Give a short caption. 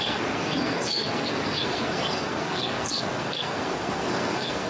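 Small garden songbirds chirping and calling throughout in quick, scattered notes.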